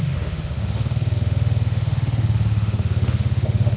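A small engine running steadily at idle: a low, fast-pulsing hum.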